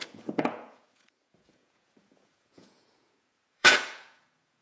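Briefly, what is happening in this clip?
Cardboard bearing packaging crinkling and rustling as it is handled.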